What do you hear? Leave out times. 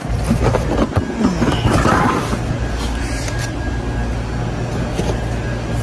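Cardboard boxes being handled and shifted.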